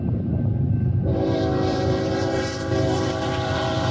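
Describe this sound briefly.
BNSF freight train, led by a GE ES44C4 diesel locomotive, passing close at a grade crossing.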